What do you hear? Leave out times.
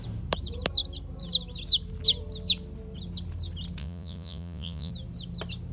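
Four-day-old Faverolle chicks peeping nonstop.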